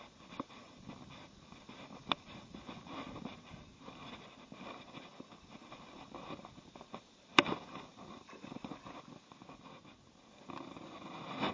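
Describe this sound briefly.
Footsteps and rustling while walking along a path and into tall grass at the water's edge.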